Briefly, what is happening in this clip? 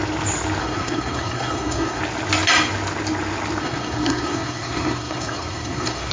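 Chickpea and potato curry simmering in a kadai on a gas flame, a steady bubbling sizzle with small pops, over a faint low steady hum.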